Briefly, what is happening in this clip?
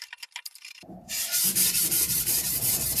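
A Chinese cleaver's steel blade is ground by hand on a wet whetstone.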